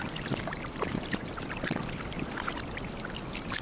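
Deep-sea hydrothermal vent ambience: a steady watery hiss with irregular small clicks and pops.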